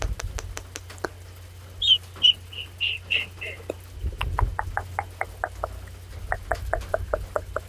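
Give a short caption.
Close-mic ASMR 'tuk tuk' mouth sounds.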